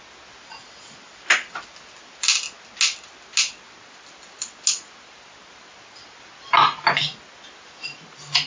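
Small aluminium pieces clicking and scraping against the metal jaws of a bench vise as they are set in place. A louder metal knock comes about six and a half seconds in, followed by a few smaller knocks.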